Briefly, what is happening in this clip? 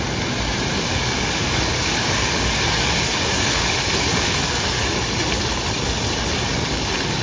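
Steady rushing of a large plaza fountain's water jets splashing down.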